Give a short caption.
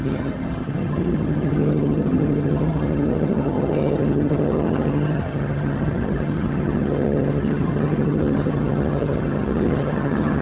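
News helicopter flying overhead, heard from the ground.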